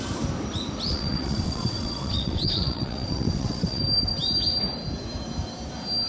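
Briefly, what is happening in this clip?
JR West 221 series electric train's low rumble dying away as it slows.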